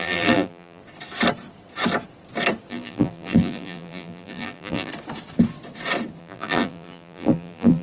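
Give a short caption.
Rusted metal parts handled, with short irregular scrapes and rubs.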